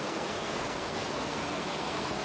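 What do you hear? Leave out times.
Water rushing steadily down a narrow stone-walled canal and spilling over a small weir, a continuous hiss with no break.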